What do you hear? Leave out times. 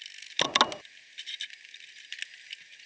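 Irregular metallic clinks, jingles and rattles of tools and parts being handled in a workshop. The sound is thin.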